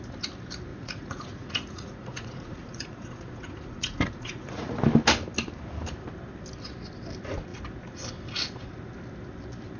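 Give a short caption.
A person chewing and biting fried chicken: faint, irregular short crunches and mouth clicks.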